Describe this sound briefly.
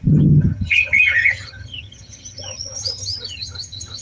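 Birds singing and calling in the open.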